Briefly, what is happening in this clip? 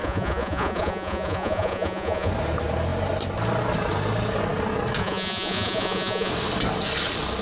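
French fries deep-frying in a large wok of hot oil.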